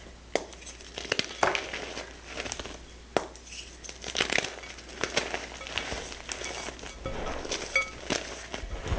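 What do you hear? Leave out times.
Hands crushing and crumbling chunks of reformed gym chalk in a bowl: crunchy crackling with irregular sharp snaps as pieces break apart.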